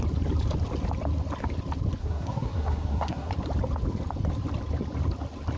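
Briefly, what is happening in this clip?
Boat motor idling with a steady low hum as a crab trotline is run up over the side-mounted roller, with many small scattered clicks and splashes of water over it.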